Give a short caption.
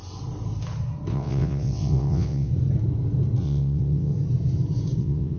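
Low rumble of a car's engine and tyres heard inside the cabin as it pulls away and picks up speed.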